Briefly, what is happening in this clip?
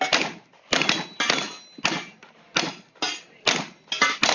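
Rapid gunfire from two cowboy action shooters firing side by side.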